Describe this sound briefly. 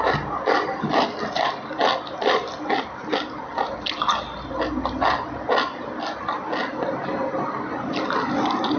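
A person chewing a mouthful of crunchy food close to the microphone.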